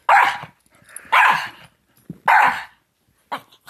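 A small dog barking three times, about a second apart, loud.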